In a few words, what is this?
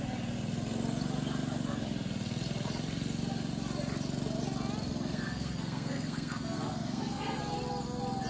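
crowd chatter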